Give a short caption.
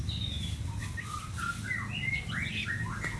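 Half-grown village chickens cheeping, with runs of short, high chirps over a steady low rumble.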